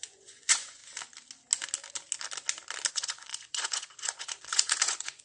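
Small plastic seasoning sachet of sesame seeds and seaweed flakes crinkling as it is handled and shaken out, a quick irregular run of crackles lasting several seconds.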